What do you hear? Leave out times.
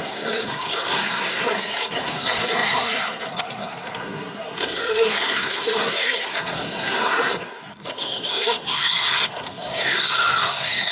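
DeWalt scroll saw with a fine reverse-tooth blade cutting small interior frets in African mahogany: a steady rasping buzz over a constant motor hum. The cutting breaks off briefly a few times.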